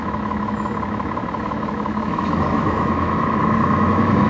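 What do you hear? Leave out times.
Cummins ISL9 diesel engine of a NABI transit bus, heard on board, running under way with a steady whine over the engine roar.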